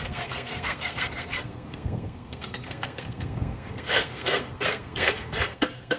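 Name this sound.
hammer on anvil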